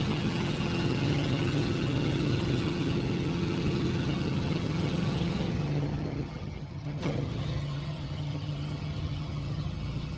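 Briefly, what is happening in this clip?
VW Kombi's engine running steadily under way, with road and wind noise, partly heard with the camera held out of the side window.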